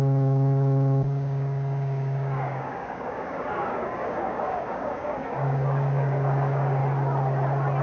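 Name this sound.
foghorn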